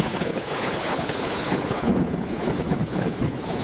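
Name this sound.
thunder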